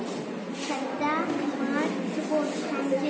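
Several people talking at once in a busy hall: indistinct, overlapping chatter with some higher children's voices.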